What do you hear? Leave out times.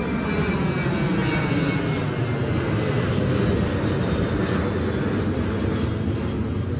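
Twin-engine jet airliner climbing out overhead, its jet engines at climb power.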